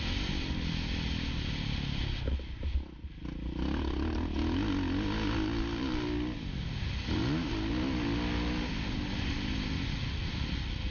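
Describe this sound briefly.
Kawasaki KX450F single-cylinder four-stroke motocross engine at racing speed, revving up and down as the rider works the throttle and gears.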